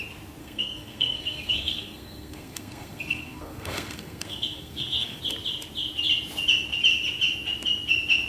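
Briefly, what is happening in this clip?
Ducklings peeping: scattered short high peeps.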